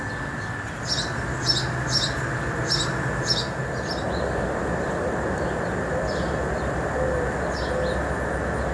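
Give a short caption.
Outdoor ambience.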